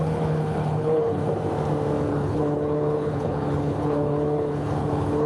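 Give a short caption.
Ferrari 348's 3.4-litre V8 heard from inside the cabin while lapping a circuit, its note rising and falling slowly with the throttle.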